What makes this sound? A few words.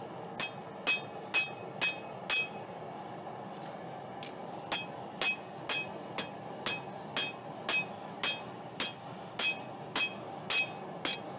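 hammer on anvil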